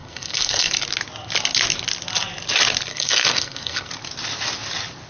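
Plastic-foil trading-card pack wrapper being torn open and crinkled as the cards are slid out: a few short, quiet crinkles and tears, the loudest about two and a half seconds in.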